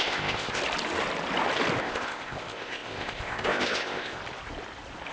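Sea waves washing against shore rocks in choppy water, surging three times about two seconds apart, with wind rumbling on the microphone.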